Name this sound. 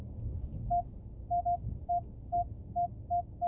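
parking sensor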